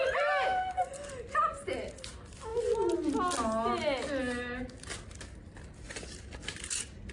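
Young people laughing and calling out in a small room, with one drawn-out voice a few seconds in and a few sharp clicks from a gift being handled.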